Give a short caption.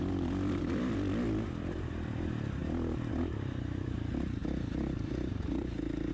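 KTM 450 dirt bike's single-cylinder four-stroke engine running steadily under load on a rocky trail, with small rises and dips in throttle, and stones clattering and scraping under the tyres.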